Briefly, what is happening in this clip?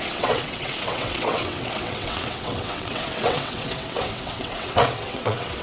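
Boiled green peas sizzling in hot oil in a kadhai on medium flame.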